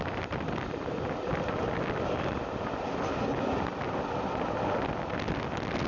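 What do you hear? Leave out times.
Train hauled by LNER K4 steam locomotive 61994 running through a tunnel, heard from an open carriage window: a loud rush of wind and running noise with frequent sharp clicks.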